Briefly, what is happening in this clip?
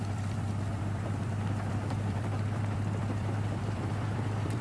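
Locomotive ploughing through deep snowdrifts: a steady low engine drone over a continuous rush of snow and wind noise.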